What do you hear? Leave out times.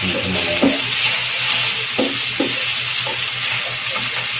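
Pork cubes and onion sizzling in a little oil in a nonstick frying pan, with a steady frying hiss. A spatula and utensil scrape and tap against the pan now and then as the pieces are stirred and turned.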